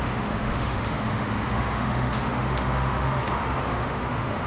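Tram's steady low electrical hum and running noise, with a few faint light ticks.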